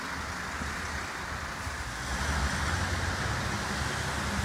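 Low steady rumble with wind noise on the microphone, growing somewhat louder about two seconds in.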